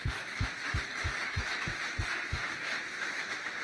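Conference audience applauding. A pair of hands close to the microphone claps about three times a second, heard as low thumps, and stops about two and a half seconds in.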